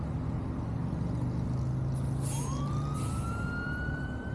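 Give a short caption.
Chrysler 300's 6.4-litre Hemi V8, fitted with long-tube headers and a Corsa exhaust, running while the car is driven.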